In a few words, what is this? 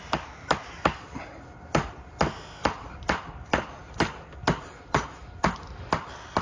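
hammer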